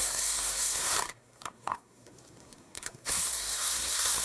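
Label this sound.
power tool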